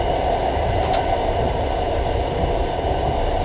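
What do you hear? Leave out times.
Passenger train running along the track, heard from inside the carriage: a steady rumble and rattle, with a few sharp clicks along the way.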